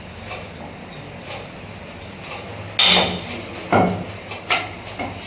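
A wooden splint stick being handled: one sharp clack about two and a half seconds in, then two or three lighter knocks.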